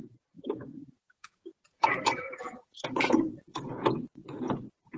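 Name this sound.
serger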